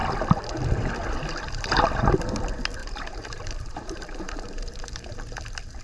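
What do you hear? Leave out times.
Underwater sound on a scuba dive: gurgling water and bubbles with irregular low thumps that swell several times, likely the diver's exhaled bubbles.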